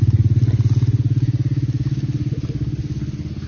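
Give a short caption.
A small engine running at a steady pitch, with a low, rapid pulsing.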